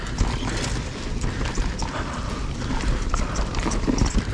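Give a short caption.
Canyon Strive full-suspension mountain bike rolling over a rocky trail: an irregular clatter of knocks and rattles from tyres, chain and frame over a steady low rumble.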